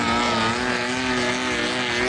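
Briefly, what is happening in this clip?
Racing combine harvesters' engines revving hard, their pitch rising and falling and wavering continuously as the machines drive over the rough track.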